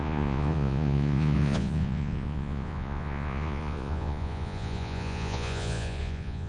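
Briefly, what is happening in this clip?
City street traffic: a steady low engine hum with vehicles passing.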